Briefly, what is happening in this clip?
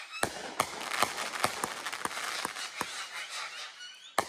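World Class "Pyro Circus" 500-gram firework cake firing: irregular sharp launch and burst reports over a continuous crackle of glittering stars.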